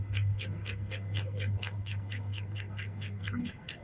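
A small metal spoon scraping the flesh of a peeled pear in quick, even strokes, about six a second, which stop shortly before the end.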